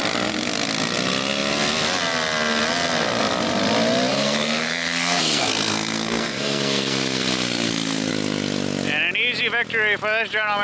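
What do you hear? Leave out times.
Small racing scooter engines running.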